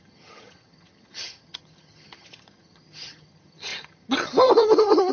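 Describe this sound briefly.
A few faint sniffs.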